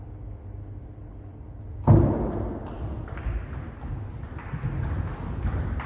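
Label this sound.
table tennis ball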